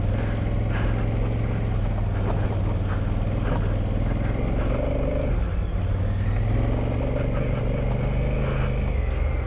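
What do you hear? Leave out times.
2017 Honda Africa Twin's parallel-twin engine running steadily as the bike rides a rough dirt track, with scattered knocks and rattles from the tyres and suspension over rocks and ruts.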